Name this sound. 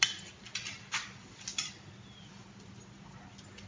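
dog claws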